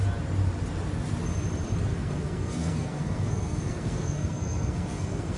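Bombardier Innovia APM 100 people-mover car running along its concrete guideway on rubber tyres, heard from inside the cabin as a steady low rumble. A faint high whine comes and goes, and there are two brief rattles about three seconds apart.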